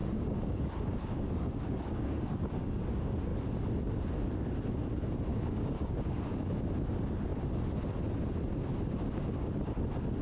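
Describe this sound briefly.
Steady low rumble of a car driving along a paved road at speed: tyre noise and wind, unbroken and even throughout.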